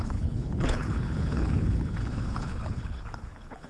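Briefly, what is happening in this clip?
Mountain bike rolling fast over a loose, rocky trail: wind rumbling on the camera microphone over tyre crunch and the rattle and clatter of the bike.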